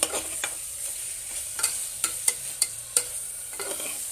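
Metal spatula stirring a sizzling paneer, onion and tomato masala in a pressure cooker pot, over a steady frying hiss. The spatula clicks and scrapes sharply against the pot about seven times.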